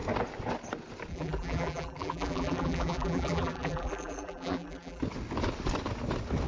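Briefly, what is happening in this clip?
Electric mountain bike descending a rough, rocky dirt trail: tyres rolling and knocking over stones and ruts, the bike rattling over the bumps, and wind buffeting the microphone.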